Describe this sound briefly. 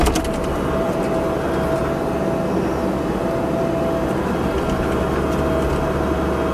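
Cat 304 mini excavator running steadily while digging, its diesel engine droning under a constant high whine.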